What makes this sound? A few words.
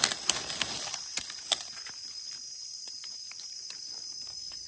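leaf rustling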